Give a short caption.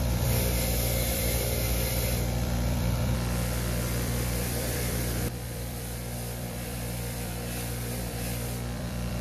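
Bench grinder running with a steady motor hum while a paintbrush full of hardened, dried paint is pushed into its spinning wire wheel, stripping the bristles with a scratchy hiss that comes and goes as the brush is pressed in and eased off.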